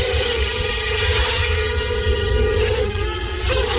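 Micro Drone quadcopter's four small motors and propellers whining steadily as it hovers, trimmed in and stable; the pitch wavers a little near the end.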